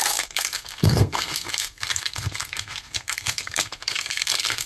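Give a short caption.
Foil trading-card booster pack wrapper crinkling as it is handled and torn open.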